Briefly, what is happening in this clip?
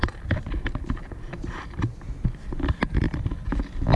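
Footsteps on a wooden floor, a series of irregular knocks, mixed with rubbing and bumping from a handheld camera as it is carried.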